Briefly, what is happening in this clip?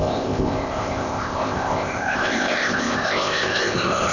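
Two-stroke gas engines of RC race boats running at high revs.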